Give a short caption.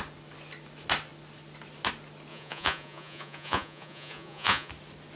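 Playing cards being laid down one at a time on a tabletop.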